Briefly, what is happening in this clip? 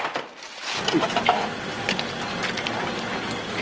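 Rice grains and sesame being mixed in a metal pan: a brief rustle.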